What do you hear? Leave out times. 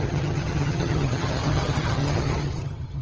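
Water from a Ryko Voyager II automatic car wash spraying against the car, heard from inside the cabin as a steady rushing noise over a low rumble.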